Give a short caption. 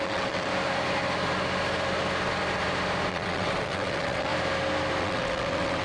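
Engine of the heavy multi-wheeled transporter carrying a space shuttle orbiter, running with a steady drone and a steady whine over it.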